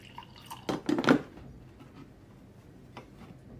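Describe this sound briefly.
A drip coffee maker brewing, its water dripping and trickling into the glass carafe.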